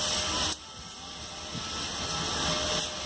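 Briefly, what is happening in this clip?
Steady hiss of steam from the standing Union Pacific 4014 'Big Boy' steam locomotive.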